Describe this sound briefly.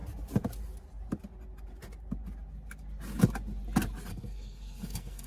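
A cardboard parcel being handled and cut open inside a car: scattered clicks, taps, scrapes and rustling over a low steady rumble.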